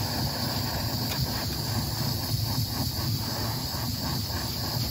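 Steady hiss of a lit Bernzomatic handheld torch flame, heating heat-shrink tubing on a battery cable.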